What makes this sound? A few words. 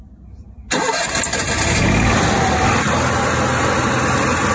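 generator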